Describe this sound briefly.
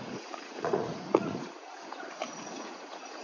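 Small waves lapping and gurgling against the hull of a moored rigid inflatable boat, with a few sharp ticks and knocks; its outboard is not running.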